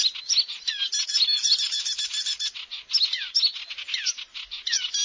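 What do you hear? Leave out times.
Bird-lure recording of small songbirds.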